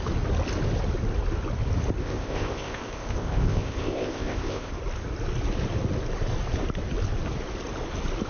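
Wind buffeting the microphone, over the steady rush of a shallow river flowing over gravel.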